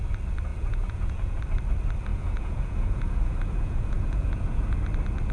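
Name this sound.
freight train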